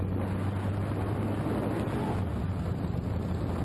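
Motorcycle engine running steadily at highway speed, with heavy wind noise on the helmet-camera microphone.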